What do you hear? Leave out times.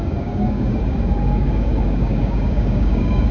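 London Underground Central line train (1992 stock) heard from inside the carriage as it pulls away and speeds up. The traction motors whine, rising steadily in pitch, over a low rumble from the running gear.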